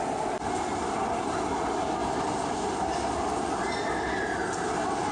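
Steady din of a large crowd talking and eating in a big, echoing indoor hall, with no single voice standing out.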